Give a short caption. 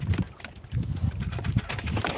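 Wind buffeting the microphone over water splashing, with scattered knocks and rustles as a togok bag net and a mesh basket of freshly caught shrimp and small fish are handled.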